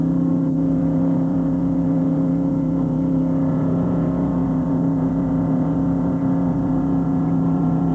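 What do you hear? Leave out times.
Fishing trawler's engine running: a steady, unchanging drone with a constant low hum.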